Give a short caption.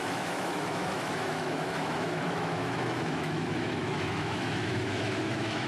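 A field of IMCA modified dirt-track race cars' V8 engines running at racing speed. Several engines blend into one loud, steady din, their notes rising and falling as the cars lap.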